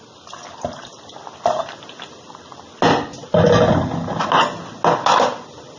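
Kitchenware knocking and clinking as bean broth is poured into a blender jar. After a few light clicks comes a sharp clack about three seconds in, then a second or so of pouring and scraping, then two more clacks near the end.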